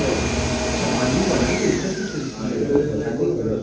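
A steady machine whir that dies away about two-thirds of the way in, under indistinct background voices.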